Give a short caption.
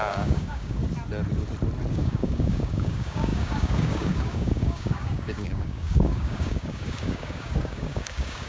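Wind buffeting a phone microphone in a steady low rumble, over small waves washing onto a sandy shore.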